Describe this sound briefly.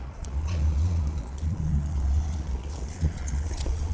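Pickup truck with a front snowplow and tailgate salt spreader driving along a snowy street.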